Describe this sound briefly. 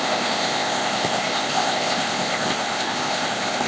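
Water gushing from a stone spillway and splashing into a pool below, a steady, even rush.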